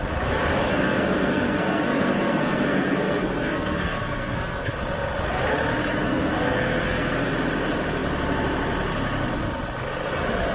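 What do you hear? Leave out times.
John Deere 2038R compact tractor's three-cylinder diesel engine running while the loader grapple carries a log section.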